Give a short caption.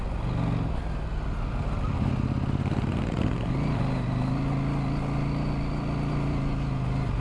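Adventure motorcycle engine running under way on a gravel track, heard from the bike itself. Its note rises and falls with throttle and gear changes over a steady rush of wind and road noise.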